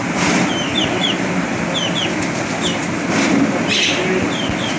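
Small birds chirping in short, high, quick chirps, often two or three in a row, repeating throughout. A few brief noisy whooshes stand out over them, about half a second in and again around three and a half and four seconds.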